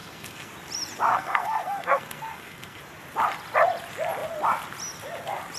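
A dog barking in two bouts of quick barks a couple of seconds apart, with a few brief high bird chirps.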